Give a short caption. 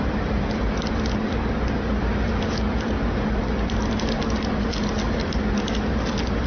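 Steady hum of building ventilation with a constant low drone, and faint small clicks scattered through it.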